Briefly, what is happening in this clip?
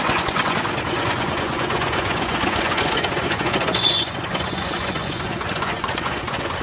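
Diesel engine driving a sugarcane crusher, running steadily with a rapid knocking beat.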